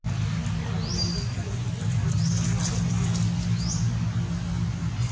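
A short, high, rising chirp repeated about every second and a half, over a steady low hum, with a sharp click about three seconds in.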